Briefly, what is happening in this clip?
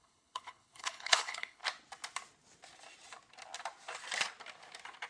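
Hard plastic Ninja Turtles helicopter toy being turned over in the hands: an irregular run of small plastic clicks and rattles.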